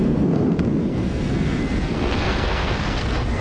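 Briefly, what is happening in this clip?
Steady rush of wind over the microphone of a motorcycle riding at road speed, with the bike's engine and tyre noise underneath.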